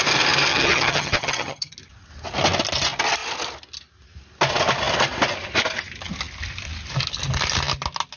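Car tyre crushing a plastic toy dollhouse and a fashion doll on asphalt: repeated cracking and crunching of plastic in several bursts, with short lulls between them.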